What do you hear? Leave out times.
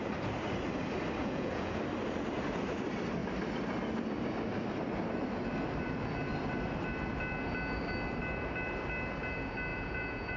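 Freight train of autorack cars rolling past a grade crossing, a steady rumble of wheels on the rails.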